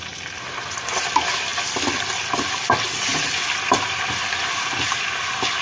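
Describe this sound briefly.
Whole boiled eggs going into hot oil in a kadai.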